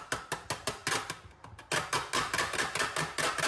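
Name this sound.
knife chopping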